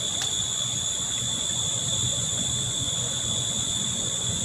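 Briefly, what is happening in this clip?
Steady high-pitched chirring of insects over a low, even background rumble.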